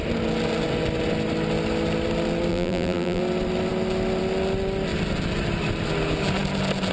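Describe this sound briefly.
Racing motorcycle engine heard from on board the bike, running hard at speed over a steady rush of wind.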